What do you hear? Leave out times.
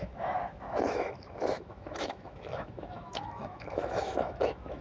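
Close-miked eating by hand: chewing with small wet mouth clicks.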